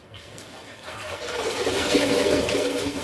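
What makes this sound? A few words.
water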